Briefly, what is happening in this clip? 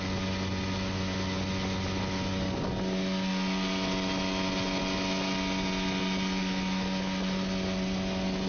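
Apache 5 hp two-stroke outboard running steadily at speed, driving a small inflatable boat up on the plane, with the rush of water and wind over it. The engine's pitch holds level throughout.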